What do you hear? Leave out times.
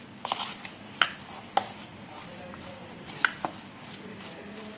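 A steel spoon stirring grated raw mango in a plastic bowl: soft scraping with about ten irregularly spaced sharp clicks as the spoon knocks against the bowl.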